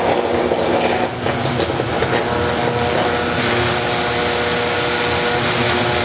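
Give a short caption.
Portable DC metal disintegrator arc-eroding the cap of an aluminum rivet, its servo-fed electrode burning steadily: a loud, even buzzing hiss with a hum.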